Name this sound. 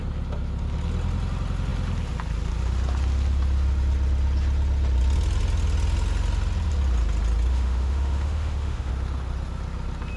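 van engine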